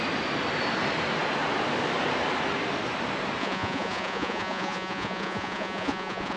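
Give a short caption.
Steady city traffic noise: an even hiss with a low engine hum underneath.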